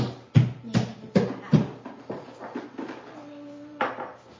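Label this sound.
mixing bowl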